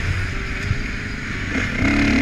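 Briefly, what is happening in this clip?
Honda CRF450 motocross bike's single-cylinder four-stroke engine revving up and down over and over while riding, with wind rush on the microphone. Several sharp knocks come from the bumps.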